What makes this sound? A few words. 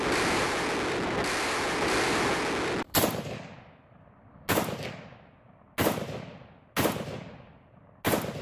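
rifle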